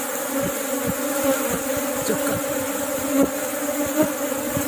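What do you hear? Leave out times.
Honey bee colony buzzing: a steady low hum from the mass of bees, with single bees flying close past now and then, the loudest pass.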